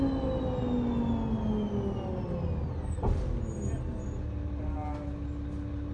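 Inside a 2005 New Flyer D40LF diesel bus (Cummins ISL engine, Voith D864.3E automatic transmission), the drivetrain whine falls steadily in pitch as the bus slows. A short sharp click comes about two and a half seconds in, then the engine settles into a steady idle hum as the bus stands.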